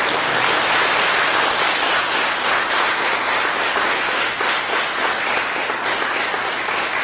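A group of people applauding: dense, steady clapping that eases off slightly near the end.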